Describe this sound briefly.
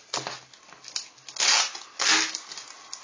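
Packing tape on a cardboard box being slit with a scissor blade and torn away: irregular scraping and ripping of tape and cardboard.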